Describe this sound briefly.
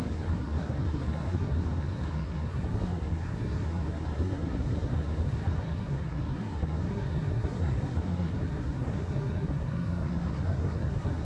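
Steady low drone of engine and tyre noise heard from inside a moving car's cabin at highway speed.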